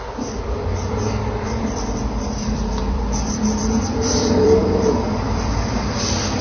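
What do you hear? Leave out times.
Graphite from a mechanical pencil scratching and shading on sketchbook paper in short, repeated strokes.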